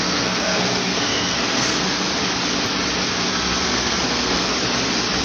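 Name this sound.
background noise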